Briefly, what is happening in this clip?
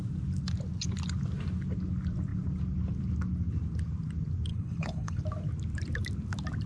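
Water sloshing and splashing against the boat's side as a striped bass is held in the water to revive it before release, ending in a couple of loud splashes as the fish kicks free. Underneath runs the steady low hum of the boat's idling engine.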